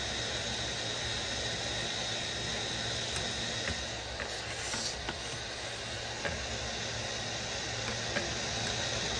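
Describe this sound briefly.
Heat gun blowing a steady hiss of hot air with a steady high whine, softening the BGA glue around a laptop graphics chip. A few faint ticks as a metal pick scrapes at the softened glue.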